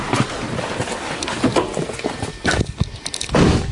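Car door opening, with knocks and rustling as someone climbs out of the driver's seat; the loudest knock comes near the end.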